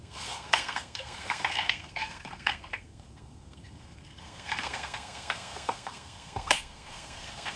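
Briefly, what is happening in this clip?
Plastic ice skimmer knocking and scraping against the ice in an ice-fishing hole, with sharp clicks and clinks of ice chips coming in two spells.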